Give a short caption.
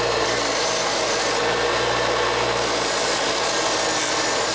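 Bench grinder with a wire wheel running steadily, and the rasping scrub of a rusty steel sickle blade pressed against the spinning wire brush, stripping off the rust. The scrubbing comes and goes several times as the blade is pressed on and lifted off.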